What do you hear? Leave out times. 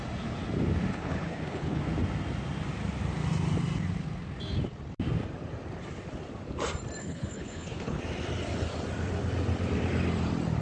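Road traffic passing close by: a city bus and motorbikes going past, their engines rumbling up and fading several times over a steady noise of tyres and traffic.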